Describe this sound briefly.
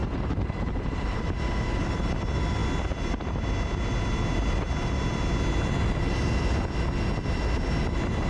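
UH-60 Black Hawk helicopter in cruise flight, heard from inside the cabin with the door open: steady rotor and twin-turboshaft noise with a constant high whine over a heavy rush of air.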